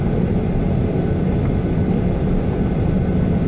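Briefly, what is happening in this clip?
Cabin noise of a Boeing 737-800 taxiing, heard from a seat over the wing: its CFM56-7B turbofan engines at low taxi power give a steady low rumble with a droning hum that wavers slightly in pitch.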